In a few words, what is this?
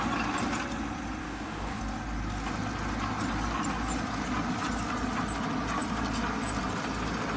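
bulldozer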